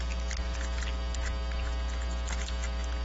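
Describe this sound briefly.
Steady electrical mains hum in an otherwise quiet room.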